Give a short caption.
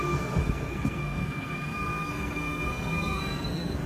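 Double-deck RER C electric multiple unit running past along the platform. A low whine falls in pitch, wheels clack sharply over the rail joints, and high steady squeals come and go.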